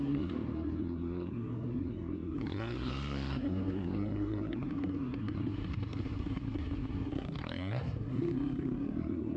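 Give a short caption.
Four-stroke dirt bike engine running under load, the revs rising and falling again and again as the throttle is worked, with a few short clattering and scraping noises.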